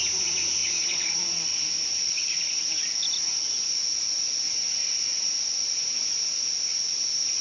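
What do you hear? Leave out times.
A steady, high-pitched drone of insects.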